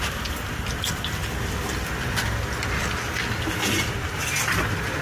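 Ring-shaped lentil fritters (vada) frying in a kadai of hot oil, a faint steady sizzle. A few sharp clinks of a metal skimmer against the pan are scattered through it, the loudest near the end.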